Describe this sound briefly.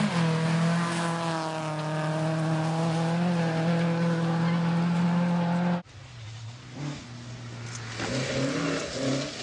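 Rally cars passing one after another on a gravel stage, in four short cuts. The first holds steady high revs; the others rev up and fall back again and again through gear changes and lifts as they go by.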